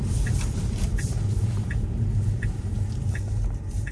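Steady road and tyre rumble heard inside a Tesla electric car's cabin on a wet street, with a faint tick repeating about every 0.7 seconds from the turn signal.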